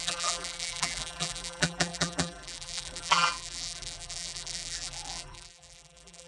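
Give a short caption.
Sliced onions sizzling in hot ghee in a metal pot as they soften and brown, with a metal spoon stirring and clicking against the pot.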